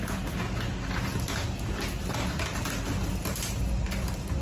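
Glutinous rice being poured from its plastic packet, an irregular run of small clicks and rattles as the grains fall.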